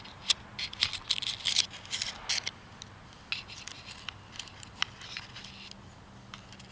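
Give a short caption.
Scattered light clicks and scrapes of a hand handling a bodyless radio-controlled SC10 truck's chassis and camera mount, picked up close by the onboard camera's microphone.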